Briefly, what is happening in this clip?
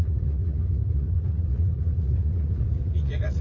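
Steady low rumble of a car driving on a paved road, heard from inside the cabin.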